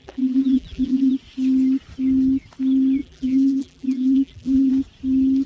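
A low steady tone beeping on and off in a very even rhythm, about one and a half times a second, each beep lasting about half a second. Faint high bird chirps sound behind it.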